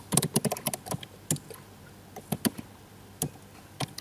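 Computer keyboard typing: a quick run of keystrokes in the first second or so, then a few scattered single key presses.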